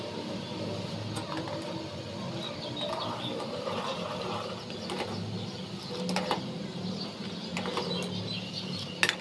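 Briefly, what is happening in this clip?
Steel ladle stirring milk in an aluminium pan, with a few sharp clinks of the ladle against the pan over a steady low hum.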